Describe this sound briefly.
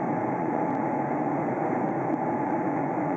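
Steady jet-airliner cabin noise inside a Boeing 777-300 in flight: the engine rumble and rushing airflow, with a thin steady whine from the engine running through it.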